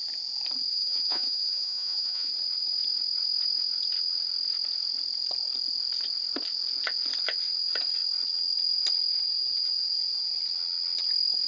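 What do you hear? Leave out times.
Night insect chorus: one steady, high-pitched, unbroken trill.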